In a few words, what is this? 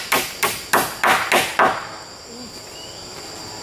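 hammer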